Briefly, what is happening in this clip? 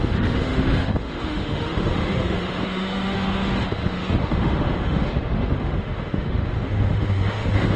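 Several racing kart engines running together in a close pack, their pitches overlapping and rising and falling as the karts brake and accelerate, heard loud from on board one kart.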